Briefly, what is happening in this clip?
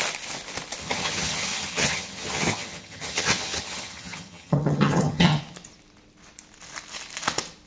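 Clear plastic wrapping crinkling and tearing as it is pulled and cut off rolled PVC marble sheets, with a few louder knocks from handling the rolls.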